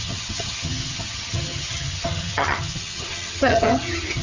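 Finely chopped vegetables sizzling steadily as they sauté in melted butter and olive oil in a skillet.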